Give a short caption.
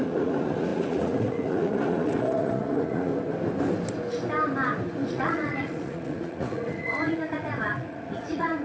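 Electric commuter train running, heard from inside the rear cab.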